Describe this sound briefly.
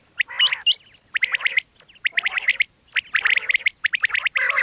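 Common quail calling: clusters of short, sharp, high-pitched notes repeated over and over with brief gaps between them.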